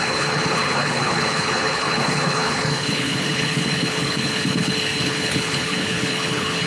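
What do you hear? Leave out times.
Beechjet 400A's twin turbofan engines whining steadily at taxi power, heard from inside the cockpit.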